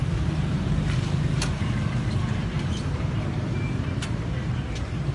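Low steady rumble of a vehicle driving, heard from inside it, with a few sharp clicks.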